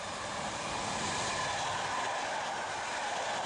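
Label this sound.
passenger train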